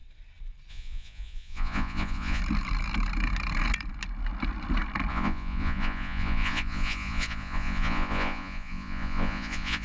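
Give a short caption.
A mountain bike ridden fast over a leaf-covered dirt trail, recorded on a camera mounted on the bike. Tyres roll over leaves, the bike rattles and clicks over bumps, and wind rumbles on the microphone.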